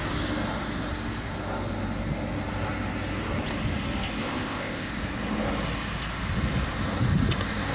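Valtra T214 tractor's six-cylinder diesel running steadily under load as it pulls a mole plough through the ground, heard from a distance. Near the end a louder, uneven low rumble comes in.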